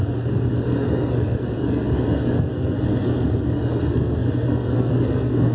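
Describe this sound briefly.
Airliner cabin noise as the plane rolls along a wet runway: jet engines running with a steady low hum and rumble.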